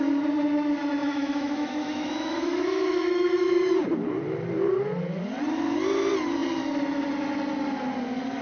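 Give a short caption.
Racing quadcopter's brushless motors and propellers whining, the pitch sliding up and down with the throttle.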